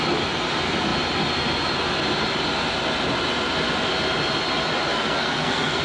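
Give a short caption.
Steady roar and hiss of a 2-8-0 steam locomotive standing under steam while the electric turntable carrying it turns, with a thin high whine throughout.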